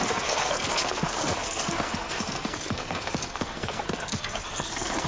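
Horses' hooves clip-clopping at a walk on hard ground: irregular, overlapping clops several times a second over a steady background.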